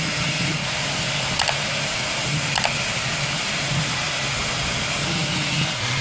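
Electric power sander running steadily against a fiberglass hull bottom, sanding off old anti-fouling paint. Two sharp double clicks come about one and a half and two and a half seconds in.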